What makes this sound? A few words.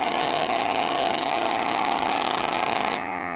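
motorcycle engine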